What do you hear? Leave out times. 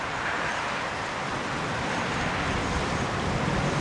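Steady hiss and distant rumble of open-air ambience.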